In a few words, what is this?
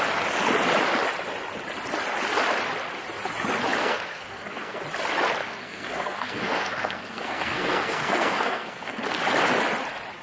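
lake waves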